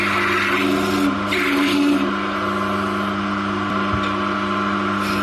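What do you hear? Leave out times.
Wood lathe running with a steady motor hum while a long-handled turning tool hollows the inside of a spinning linden-wood blank.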